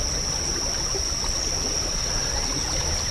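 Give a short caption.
Creek water running and trickling past the camera, with a low rumble underneath and a steady high-pitched whine over it.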